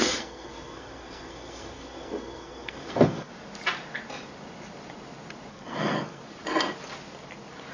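A child handling a sandwich on a plate at a table: a sharp knock a little under three and a half seconds in, then a few small clicks and short rustling bursts.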